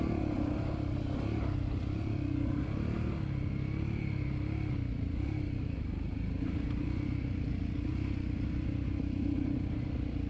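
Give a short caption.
Dirt bike engine running steadily along a trail.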